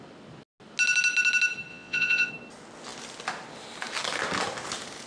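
Smartphone countdown timer alarm going off about a second in: two short bursts of rapid, high beeping, signalling that the dough's proofing time is up. After it, crinkling of plastic cling film as the covered bowl of dough is handled.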